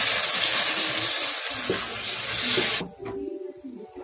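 Hot milk poured onto roasted semolina in a hot pan, sizzling in a loud steady hiss that stops abruptly about three seconds in.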